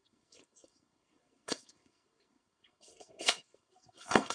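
Handling noises: a sharp click, then a few knocks, and a louder thump near the end.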